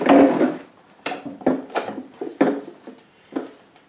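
Metal clunks and knocks from a heavy lathe drive unit, motor and pulley, being shifted and set down inside a sheet-metal lathe cabinet base. A loud, dense clunk comes first, then six or seven short, sharp knocks spread over the following seconds.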